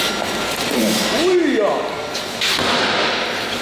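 A man's strained, pitch-bending shout as a strongman swings and hurls a round throwing weight upward, then one sharp bang nearly three seconds in as the weight strikes something.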